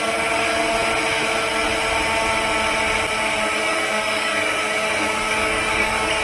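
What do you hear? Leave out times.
Chimera 7 long-range FPV quadcopter's motors and propellers making a steady whine as it climbs.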